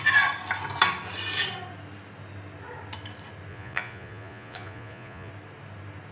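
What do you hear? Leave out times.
A spoon clinking and scraping against a cooking pot or dish in three short bouts, with a few single taps between them. A low steady hum runs underneath.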